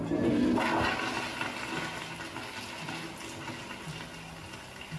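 Commercial flushometer toilet flushing: a loud rush of water that peaks about a second in, then slowly tapers off as the bowl refills.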